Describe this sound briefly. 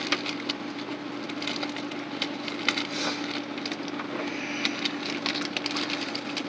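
Plastic zip-top bag crinkling and rustling in hands as a folded wet paper napkin is worked inside it.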